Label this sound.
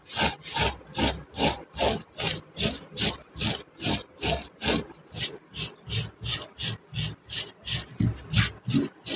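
wire brush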